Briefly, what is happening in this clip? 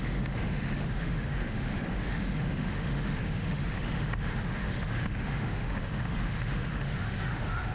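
Wind buffeting an on-board camera microphone and tyre rumble from a mountain bike riding fast over a gravel track, a steady noise throughout.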